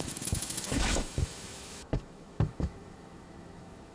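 A rapid run of clicks and knocks in the first second, then a few separate dull thumps about two to three seconds in.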